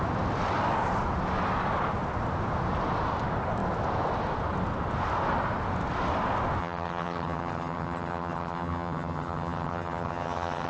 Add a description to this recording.
equipment used: Korg Mr 1000, This was taken on some abandon train tracks between to murals of graffitti, i walk towards some water falling from the Turcot Int. at the end